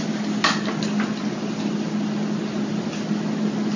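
Steady low hum over a faint even hiss, with one light click under a second in.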